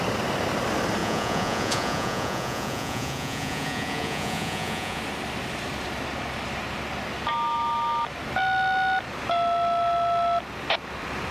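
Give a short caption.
Heavy machinery at a railroad track construction site running with a steady rumble that slowly grows louder.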